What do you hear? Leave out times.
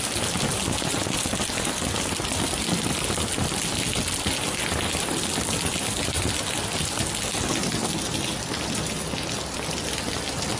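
Steady rain falling, an even hiss made up of many single drops striking a surface.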